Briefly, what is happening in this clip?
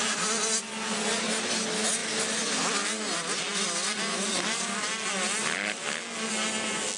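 Several 85cc two-stroke motocross bikes racing, their engines revving up and down through the gears in a layered, overlapping din.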